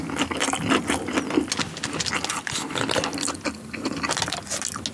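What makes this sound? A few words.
chewing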